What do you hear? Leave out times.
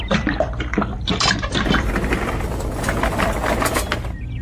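Small motor of a miniature concrete mixer running with a steady hum and rapid, irregular clicking and rattling, while wet concrete is poured and slops out.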